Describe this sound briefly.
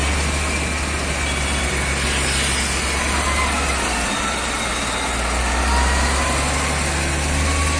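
Heavy diesel engines running at low revs: a steady deep rumble that swells and eases a few times.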